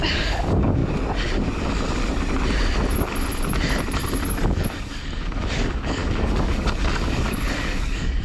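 Mountain bike riding fast down a dirt trail: wind buffeting the camera microphone over the rumble of tyres on dirt and a steady rattle of the bike over bumps.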